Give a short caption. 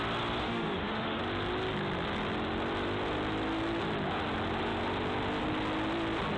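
Small dirt bike engine heard close up from the bike itself while riding, its pitch climbing and dropping again and again as the throttle is opened and closed.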